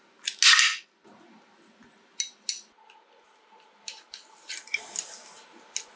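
Wooden chopsticks clicking and knocking against a nonstick saucepan while chicken gizzards cook over low heat, with a light sizzle. About half a second in there is a short, loud clatter.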